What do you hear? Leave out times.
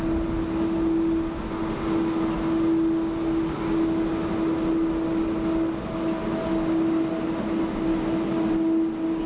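Hino truck-mounted road sweeper running close by, a steady droning hum over the noisy rush of its brushes and suction.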